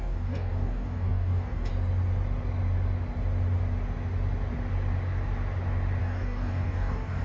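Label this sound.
diesel locomotive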